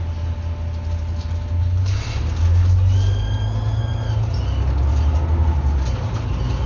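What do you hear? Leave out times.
City bus heard from inside the passenger cabin: the engine idles steadily while the bus is stopped.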